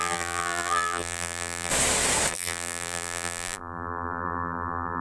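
Tabby house cat giving one long, drawn-out meow that falls in pitch and lifts briefly at the end. About two and a half seconds in there is a single sharp click.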